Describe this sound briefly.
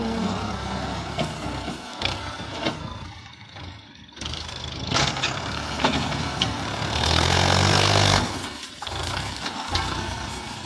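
Tractor loader's diesel engine working hard, its pitch rising and falling as the bucket digs dry soil and lifts it to the trolley. The engine strains under the shovel's load.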